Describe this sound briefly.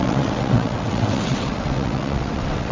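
Small waves washing through shallow water and floating slush around slabs of shelf ice, swelling and easing.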